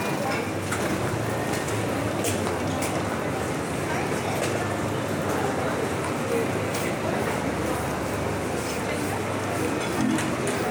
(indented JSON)
{
  "title": "Paris, France - The restaurants street",
  "date": "2019-01-02 17:00:00",
  "description": "Traveling through Paris, we made a walk into the Huchette street. It's full of tourists. Every restaurant is a tourist trap. Trafic noise into the rue Saint-Jacques, tourists talking into the rue de la Huchette, some scammers saying they are the best restaurant and at the end, trafic noise of the Boulevard Saint-Michel.",
  "latitude": "48.85",
  "longitude": "2.35",
  "altitude": "35",
  "timezone": "GMT+1"
}